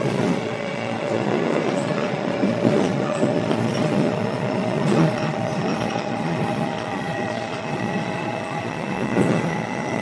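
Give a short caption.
Running sound inside a moving Keio 7000 series electric train car. The traction motor and gear whine climbs slowly in pitch as the train gathers speed, over a steady rumble with occasional clicks of the wheels on the track.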